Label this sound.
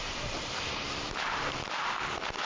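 firecrackers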